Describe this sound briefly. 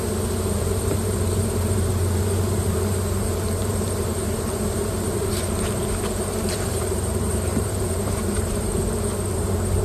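Honeybee colony humming steadily from an open hive, with bees covering the frame top bars.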